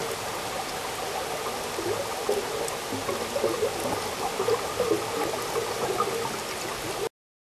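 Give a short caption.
Underwater recording of scuba divers' exhaled regulator bubbles.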